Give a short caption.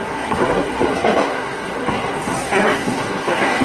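JR East E231-series electric commuter train heard from inside its front car, its wheels clacking irregularly over rail joints and points as it runs into the station.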